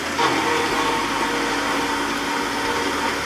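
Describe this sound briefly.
Horizontal metal-cutting bandsaw running, its blade sawing into a small aluminum block.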